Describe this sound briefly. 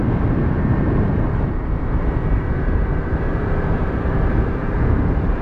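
Wind rushing over the camera microphone together with the steady running of a Peugeot Kisbee scooter's small engine at cruising speed.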